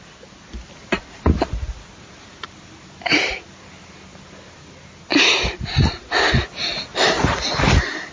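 Breaths and sniffs close to a phone's microphone, with a few soft clicks from the phone being handled, then a run of short, puffing breaths in the second half.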